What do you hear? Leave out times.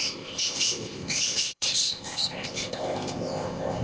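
A shop full of caged lovebirds and other small parrots chattering with shrill, high-pitched chirps and squawks.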